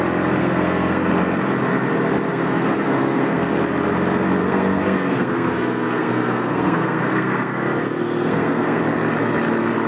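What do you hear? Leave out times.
Quad bike's engine running as it is ridden, its pitch rising and falling with the throttle, heard close up from the handlebars.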